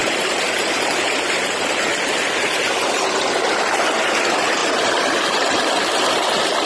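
Shallow rocky stream rushing and splashing over rocks and small ledges close by, a steady wash of water with no breaks.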